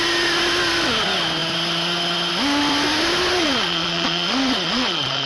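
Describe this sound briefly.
SH PT21-P3 3.5 cc two-stroke nitro glow engine of a 1/8 RC buggy, heard from on board, revving high and dropping back to idle several times as the throttle is worked.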